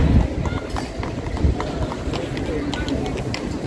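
Horse hooves clip-clopping on cobblestones: an irregular patter of sharp hoof strikes, over a low rumble that is strongest in the first half second.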